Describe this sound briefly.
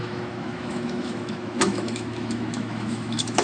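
Sharp metallic clinks and jingling, like keys or loose metal parts.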